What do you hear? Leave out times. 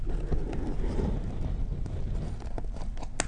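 Sphagnum moss being pulled apart by hand in a plastic tub: a steady run of soft crackling and tearing.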